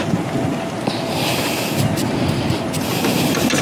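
Fat-tire electric bike being ridden on a sandy dirt track: a faint, steady rolling noise from the tyres and drivetrain, with a few light clicks near the end.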